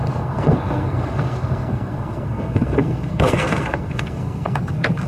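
Freightliner Cascadia semi-truck cab door: the latch clicks open, then comes a louder thump about three seconds in. Near the end there is a run of light clicks and knocks as gear is handled inside the cab.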